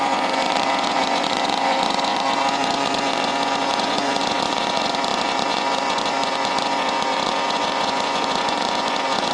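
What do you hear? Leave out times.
Chainsaw engine running steadily at a constant speed while it drives a homemade chainsaw popcorn popper.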